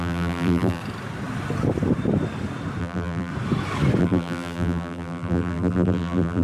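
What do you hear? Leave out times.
Wind buffeting the microphone in uneven gusts while riding through town street traffic, with the engines of surrounding motorbikes and cars underneath.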